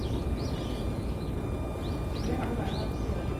觀音洞, Lüdao Township - in front of the temple
In the square, in front of the temple
Zoom H2n MS+XY